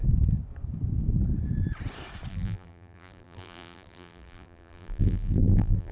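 Brushless electric mini monster truck (HPI Savage XS Flux) driving off across grass, heard as short hissing bursts about two and four seconds in. Wind rumbles on the microphone throughout, loudest in a gust near the end.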